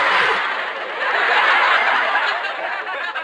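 A small audience applauding, mixed with some laughter.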